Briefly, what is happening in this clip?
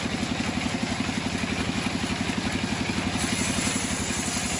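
Homemade band sawmill running steadily, its motor droning while the band-saw blade cuts lengthwise through a mahogany beam.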